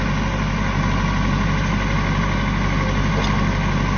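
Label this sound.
backhoe loader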